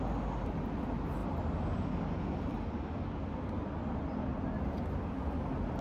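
Steady low rumble of street traffic, an even, unbroken background noise.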